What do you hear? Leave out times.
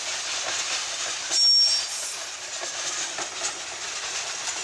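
Freight train wagons rolling past on steel wheels, clicking over the rail joints over a steady rumble and hiss.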